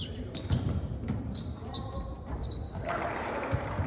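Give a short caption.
A basketball being dribbled on a hardwood gym floor, with sneakers squeaking sharply as players cut and jostle.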